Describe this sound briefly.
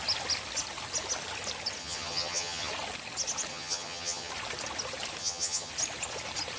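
A shallow stream rushing and splashing over rocks, a steady hiss of flowing water. High chirping runs above it.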